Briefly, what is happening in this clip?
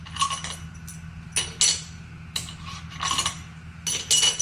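Sharp metallic clinks and taps of tools, bolts and metal engine parts as the cylinder head of a Suzuki SV650 V-twin engine is unbolted and lifted off.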